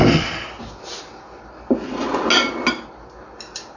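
Kitchen utensils and dishes clinking and scraping: a short scrape at the start, a sharp ringing clink about halfway through, and two light ticks near the end.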